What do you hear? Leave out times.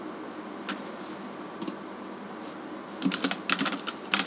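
Typing on a computer keyboard.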